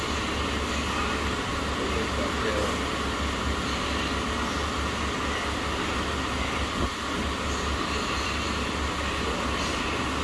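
Steady low hum and background noise of a restaurant dining room, with no distinct events.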